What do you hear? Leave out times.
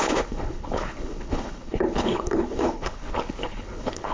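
Close-miked eating of young-radish cold noodles.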